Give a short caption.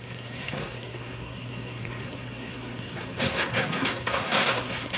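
An egg frying in a dry ceramic non-stick pan with no oil, giving a faint steady sizzle.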